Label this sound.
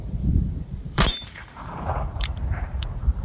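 revolver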